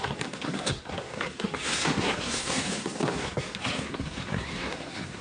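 Rustling and scraping as a Vaonis Stellina smart telescope in its fabric cover is worked out of its foam-lined cardboard box, with a couple of knocks.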